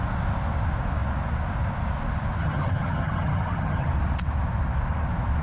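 A golf iron strikes a ball on a short shot from just off the green: one sharp click about four seconds in, over a steady low rumble.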